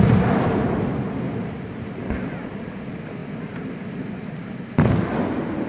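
Aerial firework shells bursting: two loud booms about five seconds apart, each trailing off in an echo over a couple of seconds, with a fainter bang between them.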